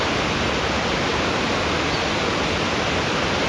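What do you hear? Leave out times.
Steady rushing noise of a waterfall, an even wash of falling water with no distinct events.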